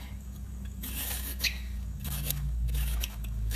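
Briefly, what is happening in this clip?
Vegetable peeler shaving long ribbons off a raw courgette.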